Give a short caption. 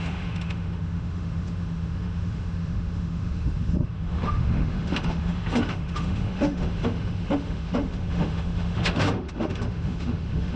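Dump truck engine running steadily while its dump body is raised and a load of mulch slides out onto the pavement, with scattered knocks and clatters.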